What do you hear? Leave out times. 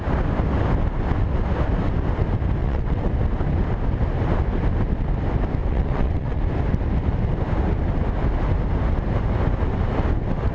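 Wind buffeting the microphone of a camera on a moving cruiser motorcycle, mixed with the bike's running and road noise: a steady, even low rumble.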